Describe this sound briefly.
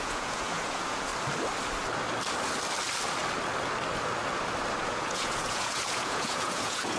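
Water sloshing and splashing as workers wade through a shallow eel pond dragging a seine net, over a steady rush of water.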